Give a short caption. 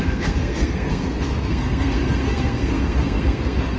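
Freight train boxcars rolling past: a steady, loud rumble of steel wheels on rail, with repeated clicks as the wheels run over rail joints.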